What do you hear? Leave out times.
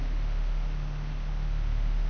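Steady rushing noise like running water over a low, steady hum, the ambient bed of a subliminal affirmation recording.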